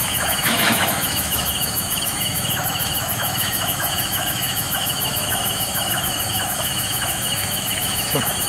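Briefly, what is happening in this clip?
Night insect chorus: several steady, shrill trills and pulsing chirps at different pitches, going on without a break.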